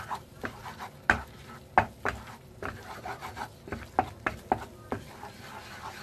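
Wooden spatula stirring and scraping a flour-and-margarine roux in a nonstick frying pan, making irregular knocks and scrapes against the pan, with the loudest strokes about one and a half seconds in.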